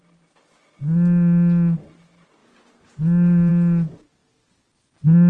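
Mobile phone buzzing with an incoming call: steady low buzzes about a second long, repeating roughly every two seconds, the last one loudest.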